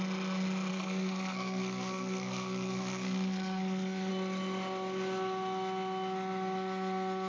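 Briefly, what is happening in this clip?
Motors of a homemade CNC hot-wire foam cutter driving its threaded-rod axes, a steady pitched whine with several overtones.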